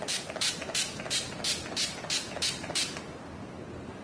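Urban Decay All Nighter makeup setting spray misted from its pump bottle in a quick run of short sprays, about three a second and about ten in all, stopping about three seconds in.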